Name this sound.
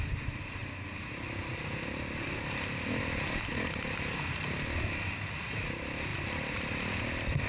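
dirt bike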